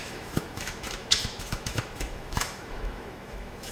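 A tarot deck being shuffled and split between two hands: a faint papery rustle of cards with a few light clicks.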